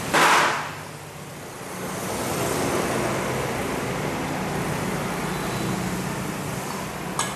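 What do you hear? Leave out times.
Motorcycle workshop noise.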